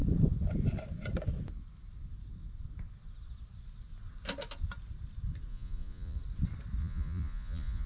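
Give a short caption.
Insects singing in one steady, unbroken high-pitched tone, over a low rumbling noise that swells and fades.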